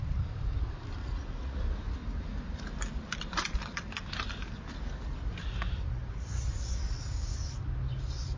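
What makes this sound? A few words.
spray can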